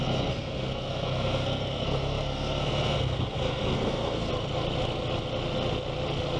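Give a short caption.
ATV (four-wheeler) engine running steadily while riding, over wind and gravel noise.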